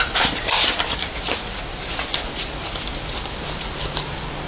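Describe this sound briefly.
A deck of tarot cards being shuffled by hand: faint irregular card flicks and riffles.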